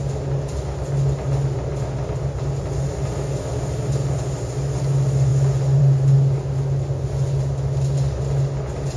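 Steady low hum and rumble of an aerial tramway cabin running along its cables, heard from inside the cabin.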